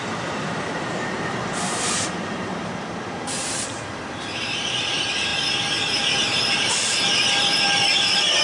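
NJ Transit double-deck commuter coaches rumbling past at close range on steel rails, with two short hissing bursts in the first half. From about halfway the electric locomotive comes by and the sound swells into a louder, steady high whine and hum.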